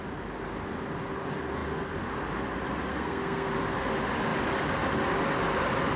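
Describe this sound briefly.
Tram running past on street track.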